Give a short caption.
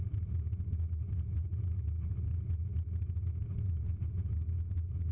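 Steady low rumble of a jet airliner's engines and tyres heard inside the cabin as it rolls along the runway on its takeoff run.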